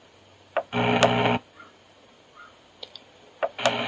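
Bose Acoustic Wave CD-3000 radio seeking up the AM band, muted between stops. Twice it lets through a short burst of sound, each just after a click: about a second in, and again near the end.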